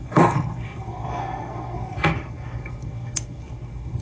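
A sharp tap about half a second in, then a softer tap about two seconds in, over a faint low steady hum.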